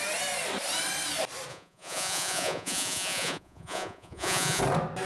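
Cordless drill boring into a wooden batten. The motor revs up and winds down in about four separate trigger-pulled runs, and the last run is the loudest.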